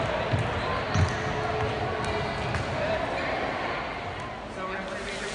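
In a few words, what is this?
ball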